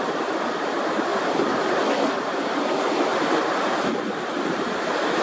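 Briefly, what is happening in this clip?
Steady rushing noise.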